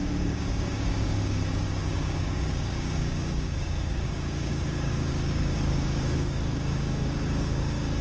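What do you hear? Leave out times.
Ducati Monster 900's air-cooled V-twin running under way at moderate revs.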